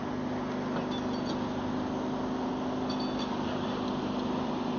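Steady outdoor street noise: a low, even hum with wind and traffic noise, and faint high ticks about a second in and again about three seconds in.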